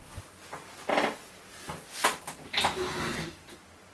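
A few short knocks and rattles of things being handled at a desk close to the microphone, the loudest a sharp knock a little over two seconds in.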